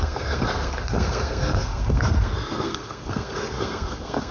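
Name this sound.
footsteps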